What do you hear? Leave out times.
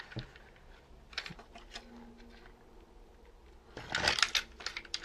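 Sharp clicks and light clatter of small parts being handled by hand: the leads of a small switch bent down and the plastic chassis of a toy RC tank turned and set on the bench.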